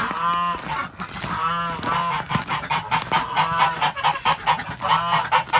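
White domestic geese honking repeatedly, several drawn-out calls one after another.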